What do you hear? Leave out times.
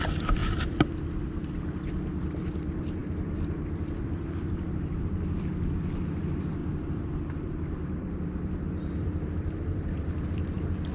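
A boat engine idling steadily with an even low hum.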